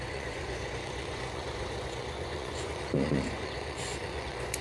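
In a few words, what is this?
rumble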